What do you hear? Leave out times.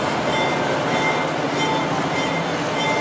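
Railroad passenger cars rolling slowly past, a continuous rumble and rattle with a steady, rapidly pulsing ringing over it, plus people talking nearby.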